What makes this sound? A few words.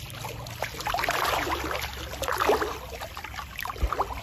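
lake waves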